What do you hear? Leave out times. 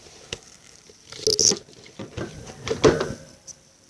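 Handling noises around a wire hamster cage.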